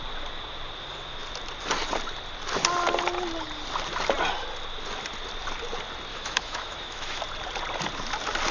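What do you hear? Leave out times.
Dry branches and dead leaves of a fallen treetop rustling, crackling and snapping as they are pushed and pulled apart by hand, in irregular bursts, over a faint steady high tone.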